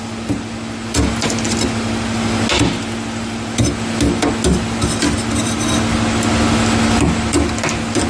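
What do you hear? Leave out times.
Thick freezer frost being scraped off the freezer wall.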